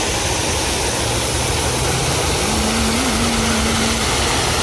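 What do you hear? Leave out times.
Water spouting and spraying from a fountain, a steady rushing hiss with a low rumble under it.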